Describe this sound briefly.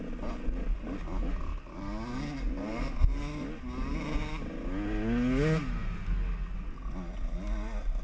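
Dirt bike engine revving up and down over and over while riding a bumpy forest trail.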